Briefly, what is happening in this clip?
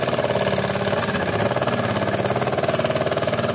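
An old sewing machine converted into a scroll saw runs steadily, its blade stroking rapidly up and down as it cuts through plywood.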